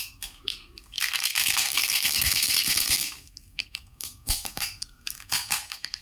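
Plastic felt-tip pens clattering and clacking together in a hand: a dense rattle about a second in, then scattered sharp clicks.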